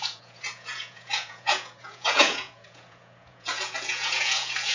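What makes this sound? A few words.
plastic wrapper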